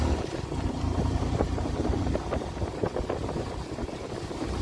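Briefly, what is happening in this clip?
Motorcycle riding on a wet road in heavy rain: the engine runs steadily under irregular wind buffeting on the microphone.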